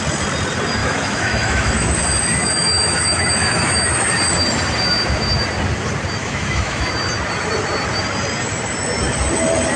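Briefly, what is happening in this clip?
Radio-controlled Extra 3D aerobatic model airplane flying manoeuvres overhead.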